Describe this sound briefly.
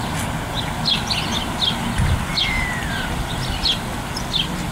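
Small birds chirping: short, high chirps repeated irregularly.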